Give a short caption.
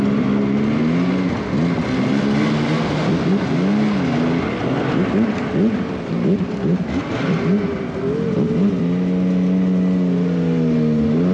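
Snowmobile engine revving up and down repeatedly as the throttle is worked.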